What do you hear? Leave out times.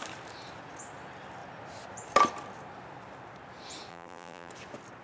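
Heavy fireman's axe chopping into and splitting red oak firewood: about ten sharp chops and knocks spread through.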